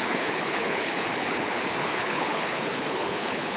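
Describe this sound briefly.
Fast-flowing river water rushing and churning white over rocks, a steady unbroken rush.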